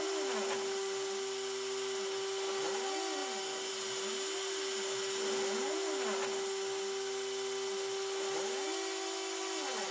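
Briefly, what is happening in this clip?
Hobby CNC router engraving cardboard: its rotary-tool spindle runs with a steady high whine.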